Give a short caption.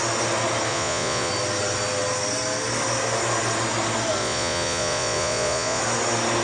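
Dirt Devil Power Max XL upright vacuum cleaner switched on.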